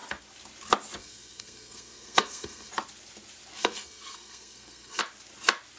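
Chef's knife cutting peeled butternut squash into cubes, the blade knocking on a plastic cutting board: about seven separate chops, unevenly spaced.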